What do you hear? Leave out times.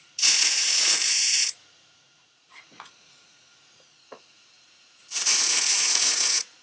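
MIG (wire-feed) welder arc crackling and sizzling on steel sheet metal in four separate beads.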